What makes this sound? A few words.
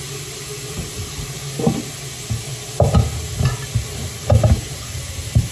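pouring water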